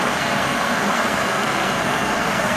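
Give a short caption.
Gas torch flame hissing steadily while heating a steel cutting-rule blade.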